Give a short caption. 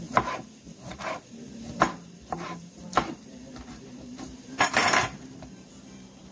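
Kitchen knife cutting lemon on a plastic cutting board: a series of sharp knocks as the blade strikes the board.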